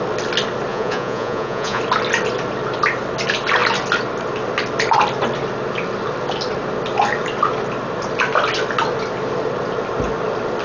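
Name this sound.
water splashing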